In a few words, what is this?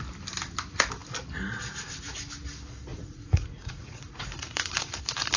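card pack wrapper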